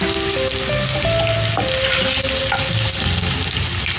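Curry leaves, cumin and fenugreek seeds, green chillies and sliced ginger sizzling in hot oil in a nonstick pan, a steady hiss with scattered sharp crackles and pops, stirred with a wooden spatula.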